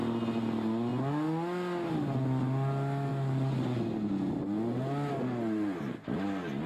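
Škoda Fabia S2000 rally car's 2.0-litre four-cylinder engine revving up and down through a corner, holding steady between the rises and falls. About six seconds in, the revs drop sharply for a moment before it pulls away again.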